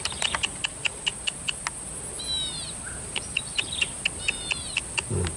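A bird calling: two quick runs of sharp, high notes at about five a second, with short downward-sliding chirps in between.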